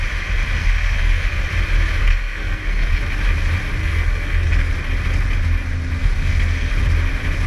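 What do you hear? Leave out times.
Snowmobile engine running steadily while the sled rides along a packed trail.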